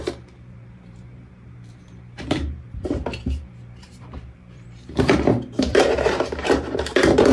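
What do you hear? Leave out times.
Hands unpacking a toy pet set.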